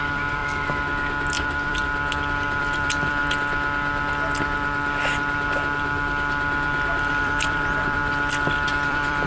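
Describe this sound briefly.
Close-miked eating sounds: quiet chewing and scattered small clicks as rice is picked up by hand from a wooden board, over a steady electrical hum.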